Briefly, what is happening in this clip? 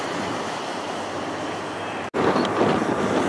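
Rolls-Royce RB211 jet engines of a Boeing 757 on final approach: a steady rumble with a two-toned whine that drifts slightly in pitch, growing louder as the airliner nears.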